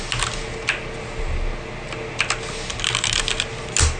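Light, irregular clicks and snaps of a stack of baseball trading cards being flipped through in the hands, the sharpest snap about four seconds in. A faint steady hum underneath.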